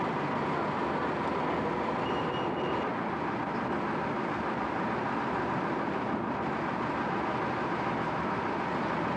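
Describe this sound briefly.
Street traffic with buses driving past: a steady mix of engine and tyre noise.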